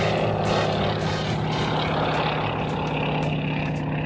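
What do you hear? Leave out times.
Pratt & Whitney R-985 nine-cylinder radial engine and propeller of a Waco UPF-7 biplane running at high power through a low aerobatic pass, a steady loud drone.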